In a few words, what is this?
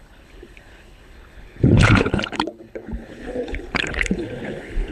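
swimmer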